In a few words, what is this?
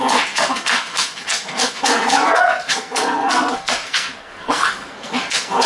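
dog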